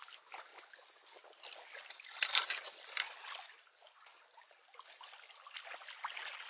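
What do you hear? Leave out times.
Small waves lapping and trickling at a stony lakeshore, faint and uneven.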